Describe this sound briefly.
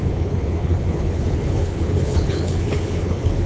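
Steady low rumble and hum of a cruise ship's engines and machinery running while the ship is still at the pier, about to depart.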